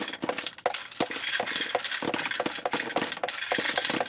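Powered paintball box magazine running, its feed rattling rounds up through a feed neck, with a steady whir and a rapid clatter of balls knocking together and dropping one after another into a cardboard box.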